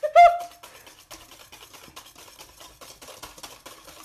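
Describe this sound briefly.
A whisk beating against the side of a metal mixing bowl in rapid, even clicks.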